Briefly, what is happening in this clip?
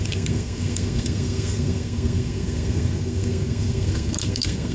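Rubber bands being stretched over and pressed down onto the plastic pins of a Rainbow Loom: light, irregular clicks and taps.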